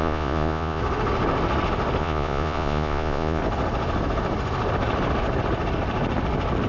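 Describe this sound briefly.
Motorcycle riding along a road: a steady rush of wind buffeting the microphone, with the motorcycle's engine running underneath at an even pace.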